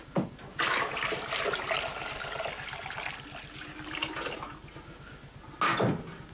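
Water poured from a copper kettle into a pot for about three and a half seconds, with clanks of the copper vessels at the start and again near the end.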